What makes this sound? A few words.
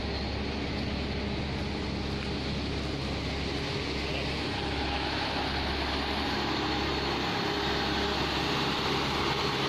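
road roller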